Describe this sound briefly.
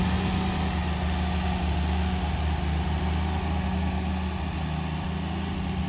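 Allis-Chalmers D15 Series II tractor's four-cylinder engine running steadily at low speed as the tractor is driven slowly.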